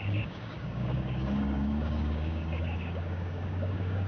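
Steady low hum of an idling vehicle engine, with faint voices over it.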